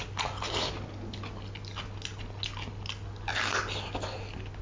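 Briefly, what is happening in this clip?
Close-miked chewing and mouth sounds of a man eating rice and fish curry by hand.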